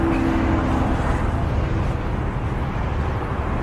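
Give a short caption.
Street traffic ambience: a steady low rumble of road traffic.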